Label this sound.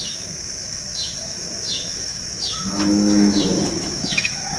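cow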